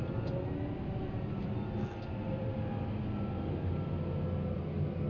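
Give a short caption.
Steady machinery drone from inside a Case IH tractor cab as it runs alongside a John Deere self-propelled forage harvester chopping corn silage into the cart, with a wavering whine over the engine noise.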